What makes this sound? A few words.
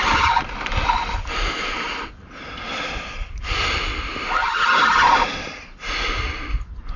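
breathing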